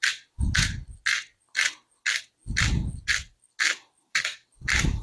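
Hand-twisted black pepper grinder cracking peppercorns, a steady run of sharp clicks about twice a second with a duller crunch under some of them.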